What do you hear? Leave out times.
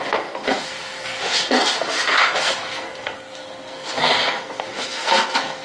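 Wing of a large RC jet model being worked loose from a tight-fitting joint on the fuselage: several short bursts of the parts rubbing and scraping against each other.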